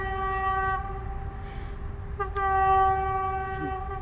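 Distant vehicle horn giving two long, steady blasts: the first fades about a second in and the second starts a little past halfway. Whether it is a train's horn or a truck's can't be told, as it is pretty far away.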